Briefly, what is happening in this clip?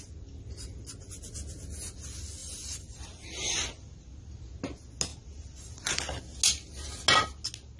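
Metal engine parts and hand tools handled on a workbench: rubbing and light clinks.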